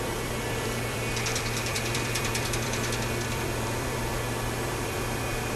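Steady hum of a powered-up CNC bridge mill, with a low drone and a few steady higher tones. A brief run of faint rapid ticking comes about one and a half seconds in.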